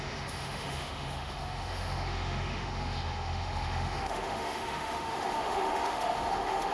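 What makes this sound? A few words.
hose water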